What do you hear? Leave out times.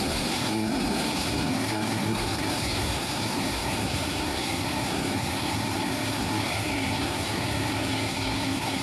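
Pressure washer running steadily as its wand sprays.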